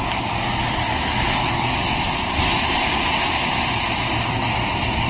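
MSR Pocket Rocket canister stove burner running steadily under a pot, with fish frying and sizzling in butter and onions. There is one light knock about two and a half seconds in.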